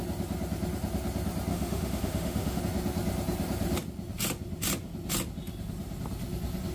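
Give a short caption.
Small motorcycle engine idling steadily.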